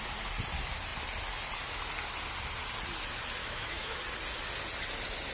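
Fountain jets splashing down into a stone basin: a steady rush of falling water.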